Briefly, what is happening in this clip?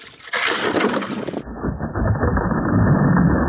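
Hand-cranked ice auger drilling through lake ice: a rasping scrape in several separate stretches.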